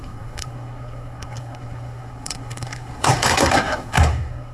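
Corded desk phone handset being hung up: a quick clatter of plastic knocks about two and a half seconds in, then one louder knock a second later, over a steady low hum.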